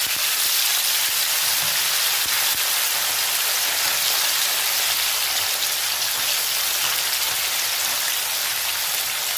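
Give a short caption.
Hot oil sizzling as potato chips deep-fry in a pan.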